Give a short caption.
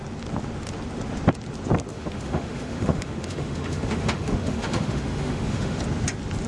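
Rain falling during a severe thunderstorm.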